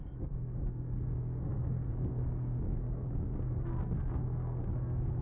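Small boat motor running steadily and loudly, a low even hum over rushing wind and water noise, cutting in abruptly at the start.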